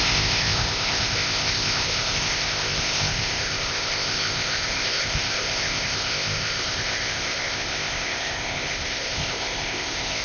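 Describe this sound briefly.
An engine running steadily with a constant hiss over a low hum, unchanging throughout.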